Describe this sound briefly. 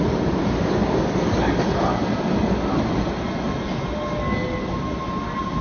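MBTA Red Line subway train running through the underground station, its motors and wheels on the rails, with brief high whines at times.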